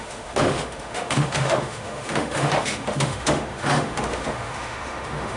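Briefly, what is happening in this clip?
A black plastic outdoor TV enclosure being handled and lowered over a flat-screen TV, its mounting studs fed through the holes in the back of the shell: a series of irregular hollow knocks and clunks.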